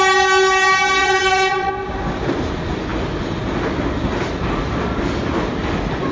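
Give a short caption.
New York City Subway train horn sounding two long blasts.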